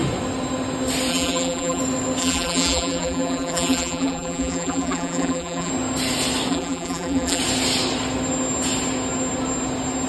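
Blow moulding machine running: a steady machine hum with about five short hisses of air, each under a second, spaced a second or two apart.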